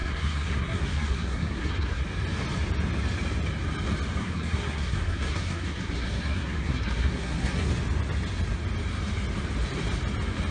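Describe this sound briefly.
Freight train cars rolling past at close range: a steady, loud rumble of steel wheels on rail with clickety-clack over the rail joints, and a high, wavering metallic whine above it.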